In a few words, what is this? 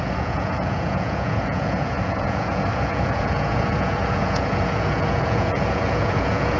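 truck engine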